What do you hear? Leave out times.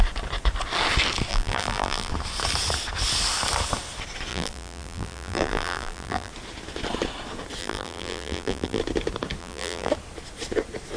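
Paper being handled in a notebook: pages rustling and turning, with paper pieces pressed and smoothed down under the fingers, and scattered light taps and clicks throughout.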